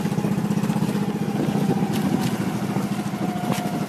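Outrigger boat (bangka) engine running steadily underway, with a fast, even chugging.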